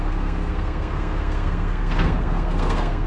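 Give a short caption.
Truck engine idling steadily.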